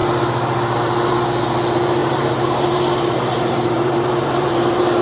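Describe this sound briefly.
Metra EMD F40PH diesel-electric locomotive departing and drawing away, its engine a steady drone with a thin high whine over it.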